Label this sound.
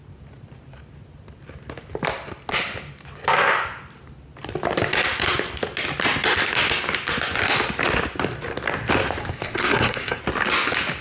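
plastic packaging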